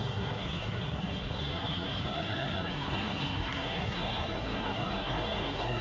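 Busy street traffic: motorbike and car engines running, with voices in the background.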